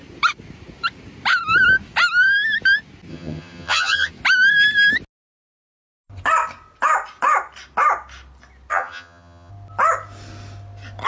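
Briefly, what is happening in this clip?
Yorkshire terrier giving high-pitched yips and whines, each call rising in pitch.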